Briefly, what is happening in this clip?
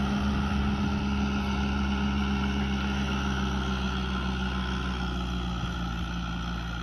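Fiat 640 DT tractor's diesel engine working under load while pulling a reversible plough.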